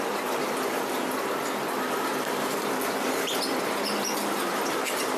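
Caged canaries giving a few short, high chirps, mostly in a cluster about two-thirds of the way in and once more near the end, over a steady hiss with a low hum.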